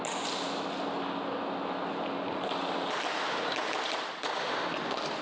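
Airsoft pistol shots and BB hits in an indoor arena: one sharp crack about half a second in, then a quick string of sharp clicks and cracks from about three and a half seconds in, over a steady rushing background noise.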